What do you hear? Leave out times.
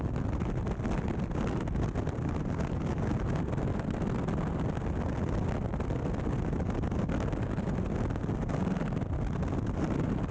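Steady wind buffeting on the microphone of a 2016 Indian Springfield motorcycle under way at road speed, mixed with the bike's engine and road noise.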